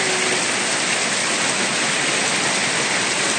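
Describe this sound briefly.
Shallow mountain river rushing over rocks, a steady water noise.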